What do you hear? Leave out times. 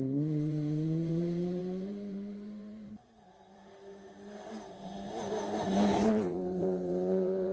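Rally cars at full stage pace, passing one after another. Each engine revs up, its pitch climbing as the car accelerates, and gets loudest as it goes by. There are several separate passes in a row.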